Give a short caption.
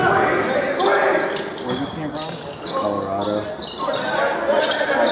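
Basketball dribbled and bouncing on a hardwood gym floor during play, under steady talk from nearby spectators, in the reverberant space of a large gymnasium.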